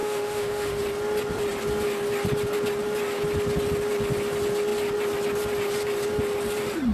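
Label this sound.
vacuum cleaner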